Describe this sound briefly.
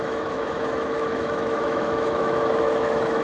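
Small four-wheeled diesel shunting locomotive approaching at low speed.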